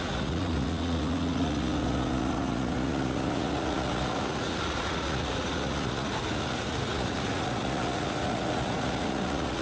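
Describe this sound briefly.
Motorcycle engine running while riding, its pitch climbing several times as the bike accelerates, over steady wind and road noise.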